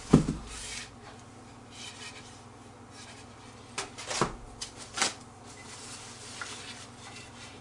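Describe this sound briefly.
Wooden table parts and cardboard packaging being handled during unboxing: scattered knocks and clatter of wood pieces.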